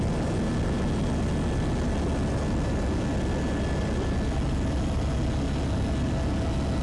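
Helicopter engine and rotor noise heard inside the cabin in flight: a loud, steady, unbroken din with a faint high whine running through it.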